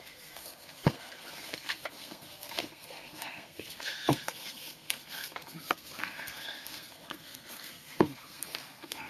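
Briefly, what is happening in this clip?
Wooden rolling pin rolling out thin lavash dough on a flour-dusted table, with a few sharp knocks scattered through.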